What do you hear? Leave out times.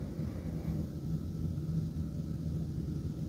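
Steady low background hum with a faint even tone underneath: quiet room tone in a high-rise room.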